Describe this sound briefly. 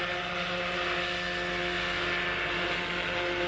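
Electric RC scale BO-105 helicopter (Roban Superscale 800 with a Hacker 12S electric motor) in flight.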